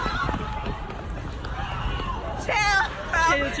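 Several people running on a city sidewalk, with footfalls and rumble from the jostled handheld phone, amid crowd chatter. A loud, high-pitched shout rises above the voices about three seconds in.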